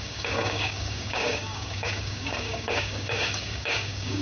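Chopped onion frying in hot sunflower oil in a frying pan, with a light sizzle, while a wooden spoon scrapes and taps against the pan in a string of short knocks about twice a second.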